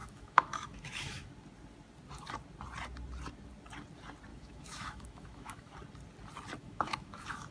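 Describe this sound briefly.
Thick, sticky flour batter being mixed and squeezed through the fingers by hand in a metal bowl: a continuous run of irregular wet squelches and small clicks.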